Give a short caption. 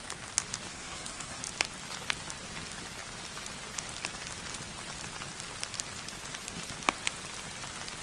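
Steady rain ambience mixed with a crackling fireplace.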